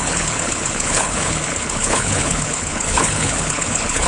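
Ford Laser's carbureted four-cylinder engine running with its exhaust pipe broken apart at the front resonator, so the exhaust is very noisy. The running is steady, with a light regular pulse about once a second.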